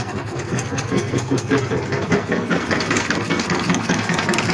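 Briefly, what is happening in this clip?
Motor-driven supari (areca nut) cutting machine running, a steady low motor hum under a dense, rapid clatter as its blades chop the nuts.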